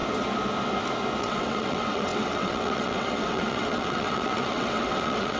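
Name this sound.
spanner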